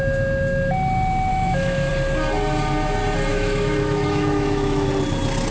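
A railway level crossing warning alarm chimes two alternating tones, each lasting a little under a second. About one and a half seconds in, a diesel locomotive's multi-note horn sounds for roughly three seconds and drops in pitch as the train comes past. The crossing chime resumes near the end over the rumble of the passing train.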